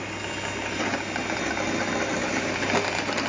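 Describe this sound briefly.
Hand-held electric mixer running steadily, its beaters whipping eggs and xylitol in a glass bowl until white and fluffy, with the beaters clicking against the glass now and then.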